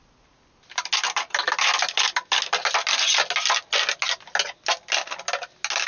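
Metal clamps being handled and tightened, giving a rapid, irregular run of sharp clicks and clinks that starts about a second in.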